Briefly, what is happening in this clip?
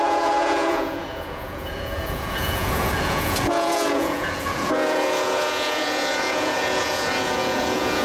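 Horn of a CSX GE ES44AH freight locomotive sounding two long chord blasts.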